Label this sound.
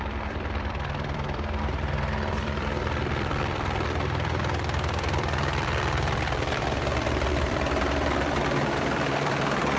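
helicopter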